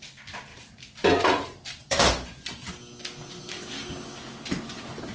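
A microwave oven door knocked and banged shut about two seconds in, then the microwave starts and runs with a steady hum.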